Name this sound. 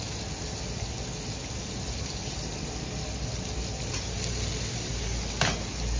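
frying fish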